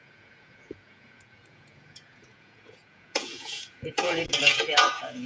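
A metal slotted spoon stirs and scrapes against the inside of a metal cooking pot holding sugar syrup and milk. The scraping clatter is loud and begins about three seconds in. Before it there is only a faint steady background and one light click.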